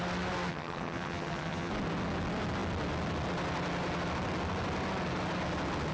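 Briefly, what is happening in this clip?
Flexify quadcopter's electric motors and propellers, heard from the onboard camera: a steady hum whose pitch shifts up and down as the throttle changes during a descent, under a constant rushing noise of wind and prop wash on the microphone.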